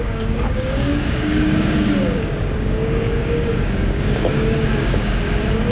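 Diesel engine of a wheel loader with lifting forks running under load as it raises and carries a car, a low rumble with a whine that wavers up and down in pitch.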